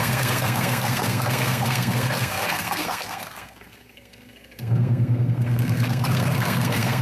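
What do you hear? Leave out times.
American Home washing machine in its wash cycle.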